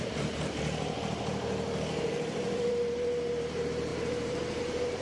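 Ursus 2812 tractor's diesel engine running steadily as the tractor drags a rear blade through the street mud, with a steady whining tone over the engine note.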